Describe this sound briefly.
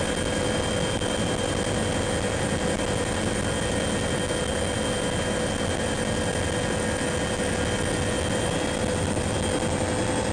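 Bell 212 helicopter in flight, heard from inside the cockpit: the twin-turbine engines and rotor make a steady, loud drone, with several steady high-pitched whines on top.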